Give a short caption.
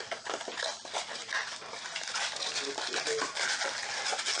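Cardboard trading-card box (Panini Mosaic football) being opened by hand: a run of irregular scrapes, clicks and rustles as the flap is pulled open and the foil card packs are worked out.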